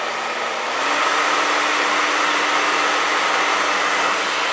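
Hand-held hair dryer running, blowing hot air: a steady rush of air over a motor hum. About a second in it gets louder and its hum rises slightly in pitch.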